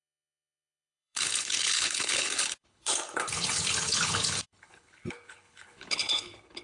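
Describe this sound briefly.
Kitchen food-prep sounds.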